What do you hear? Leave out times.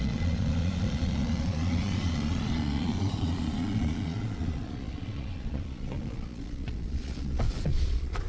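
Case IH combine harvesting soybeans: a steady low engine rumble, with a shifting whoosh above it that slowly sweeps up and down.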